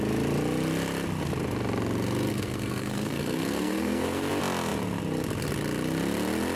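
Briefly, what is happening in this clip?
2007 Honda VTX 1300's V-twin engine running through Road Burner Street Pro aftermarket pipes, warming up just after a cold start.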